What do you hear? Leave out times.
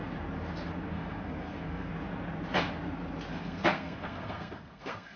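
Perkins Phaser 110Ti four-cylinder turbo-diesel of a 1998 Autosan H6-20.03 bus running steadily under way, heard inside the cabin.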